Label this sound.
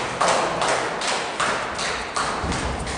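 impacts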